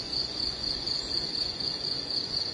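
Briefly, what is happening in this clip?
Insects trilling.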